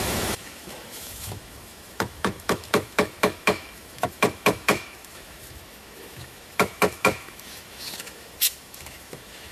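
ESEE Laser Strike knife blade shaving curls down a wooden stick to make a feather stick: a quick run of about a dozen scraping strokes, roughly four a second, then three more strokes and a single sharp click. A brief rush of wind-like noise cuts off abruptly under half a second in.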